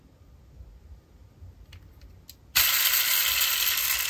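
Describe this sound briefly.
Scattered light clicks and taps of small diecast toy cars and their packaging being handled.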